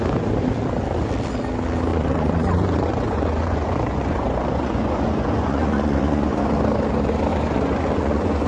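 A helicopter running close by, a steady loud rotor chop and engine drone, with a crowd chattering underneath.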